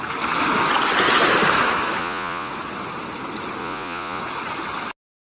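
Sea waves washing on the shore: a rushing surge that swells about a second in and slowly fades, then cuts off sharply about five seconds in.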